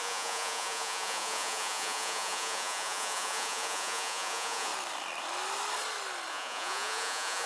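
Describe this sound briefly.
Harbor Freight Portland electric chainsaw running at full speed as it cuts through a pecan limb, a steady motor whine.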